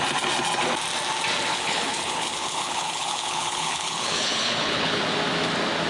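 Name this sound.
welding arc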